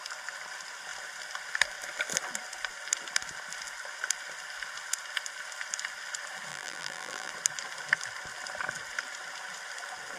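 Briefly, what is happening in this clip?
Water gurgling and bubbling close to the microphone, with many scattered small clicks and crackles over a steady hiss.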